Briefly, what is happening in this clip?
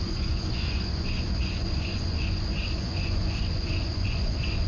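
Insects chirping.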